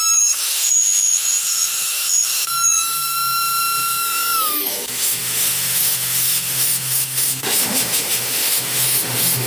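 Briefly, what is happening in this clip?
An electric die grinder with a carving bit whines steadily as it cuts into the wood.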